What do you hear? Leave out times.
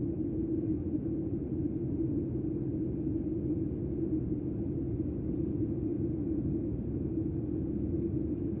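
Steady jet engine and airflow drone heard inside the cabin of a Gol Boeing 737 airliner in flight, an even, unbroken noise with a strong low hum.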